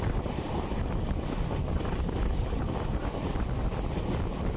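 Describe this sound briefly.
Express passenger train running at speed, heard from on board: a steady rumble of wheels on rail, with short clicks as the wheels pass over rail joints.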